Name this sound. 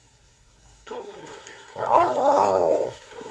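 hyena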